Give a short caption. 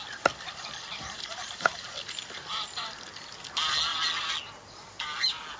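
Farm geese honking and calling.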